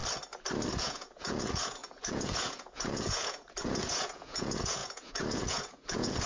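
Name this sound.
chainsaw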